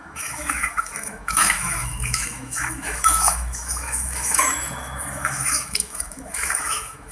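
Spoon tossing papaya salad in an earthenware mortar: irregular scrapes and rustles of the wet ingredients against the clay, with a few sharp clinks.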